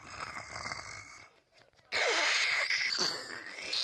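A person's breathy, noisy vocal sounds: a softer stretch first, then a louder one from about halfway through, with the pitch sliding down.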